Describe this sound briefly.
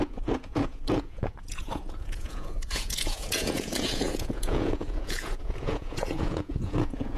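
Crunching and chewing of crushed ice slush with pomegranate seeds, with a metal spoon scraping through the ice in a glass bowl. A dense, continuous run of crisp crunches.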